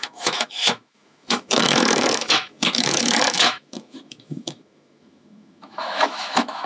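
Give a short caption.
Small magnetic balls clicking sharply as they snap together, in quick clusters, with bursts of rattling and scraping as groups of balls are slid and pressed into place.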